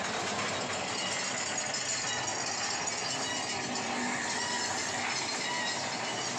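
Big Thunder Mountain Railroad mine-train roller coaster running on its track: a steady rumble and clatter of the car's wheels on the rails.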